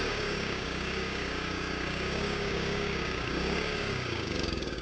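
Small single-cylinder engine of a Yardworks 1000-watt portable generator running steadily while starting fluid is sprayed into its carburetor. It keeps going only on the starting fluid, a sign that its fuel system is clogged and needs cleaning.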